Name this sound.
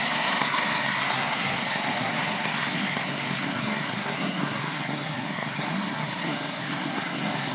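lawn mower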